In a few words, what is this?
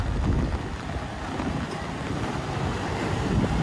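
rain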